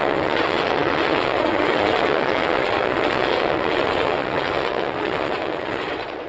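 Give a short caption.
Freight train of box vans running through a station at speed.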